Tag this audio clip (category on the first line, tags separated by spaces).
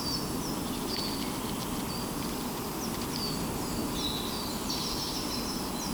Soundscapes > Nature
modified-soundscape Dendrophone phenological-recording field-recording sound-installation